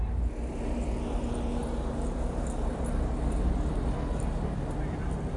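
City street traffic: car engines running in slow, congested traffic, a steady low rumble with a faint engine hum.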